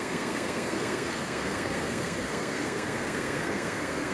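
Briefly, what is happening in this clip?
River rapids.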